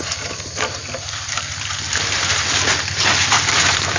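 Leaves, ferns and dry palm fronds rustling, with scattered twig-like crackles and snaps, as a wire-mesh fish trap is dragged up through thick undergrowth. The rustling grows denser about halfway through, over a low steady hum.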